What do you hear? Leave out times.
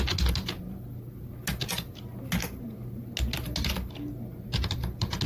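Computer keyboard typing, heard as short irregular bursts of key clicks with brief pauses between them, as pinyin is typed into a Chinese input method.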